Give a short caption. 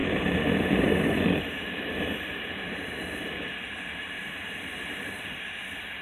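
Propane burner of a Devil Forge melting furnace running at full blast, a steady jet-engine-like roar, with flame blowing out of the lid's vent.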